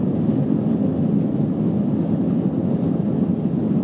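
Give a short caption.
Steady cabin noise of an Airbus A321-214 taxiing: the CFM56 engines running at taxi power and the rumble of the airframe rolling over the taxiway, heard from inside the cabin.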